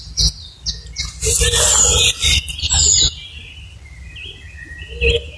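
Woodland birds faintly singing and chirping, with a brief rustle about one and a half seconds in.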